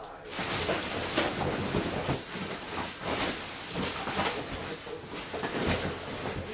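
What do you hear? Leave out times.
Rustling and clattering handling noise.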